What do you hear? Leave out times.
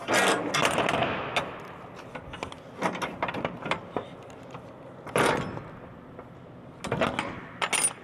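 Loud, irregular metallic clanking and rattling in quick clusters, with one sharp bang later on, over a steady low hum.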